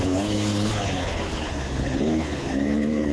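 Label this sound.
motorcycle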